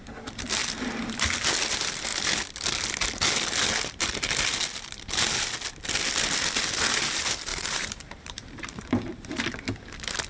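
Clear plastic bags crinkling and rustling as they are handled and pulled off a small robot vacuum and its charging cable, in long stretches with a short lull about three quarters through. A single sharp knock just before the crinkling resumes is the loudest sound.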